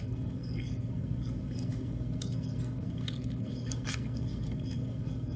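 Small metallic clicks and clinks of coil wire and a screwdriver being handled on the deck of a rebuildable dripping atomizer, scattered through, over a steady low hum.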